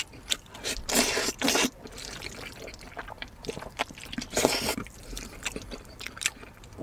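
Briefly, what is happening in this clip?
Eating sounds.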